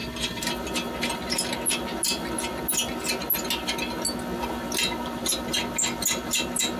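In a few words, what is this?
ratchet wrench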